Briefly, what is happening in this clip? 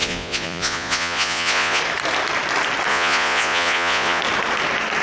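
Audience applauding: a few separate claps that quickly build into steady clapping.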